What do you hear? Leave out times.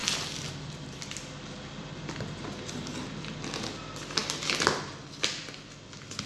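A cardboard parcel being opened by hand: plastic wrapping crinkling and a box cutter scraping and slicing along the cardboard, in irregular short bursts with pauses between.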